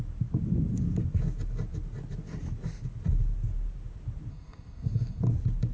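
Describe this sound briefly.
Irregular low thumps and soft taps of hands rolling and pressing a kneadable eraser putty onto a post-it note on a desk, picking up the eraser crumbs.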